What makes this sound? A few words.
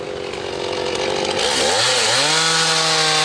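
chainsaw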